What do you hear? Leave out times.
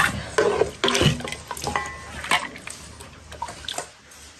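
Steel ladle and stainless steel bowls clinking and knocking together at irregular moments as soup is ladled out of a pressure cooker and served.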